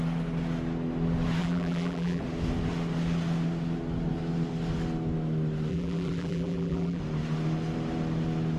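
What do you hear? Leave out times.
Outboard motor driving a dugout canoe at speed, a steady engine drone over the rush of water and wind.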